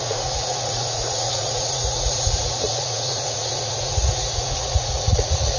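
A steady high chorus of summer insects chirring in the countryside. A few low bumps hit the microphone in the last couple of seconds.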